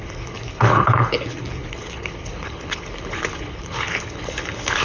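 A couple of sharp knocks about a second in, then soft scraping and light ticks of a silicone spatula stirring grated parmesan into a thick cream sauce in a nonstick skillet.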